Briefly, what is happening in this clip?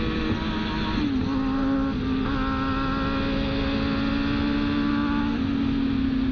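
Sport motorcycle engine running hard at high revs under way.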